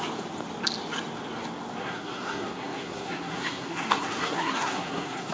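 Two young dogs play-wrestling on grass: faint mouthing and scuffling, with a few short sharp clicks.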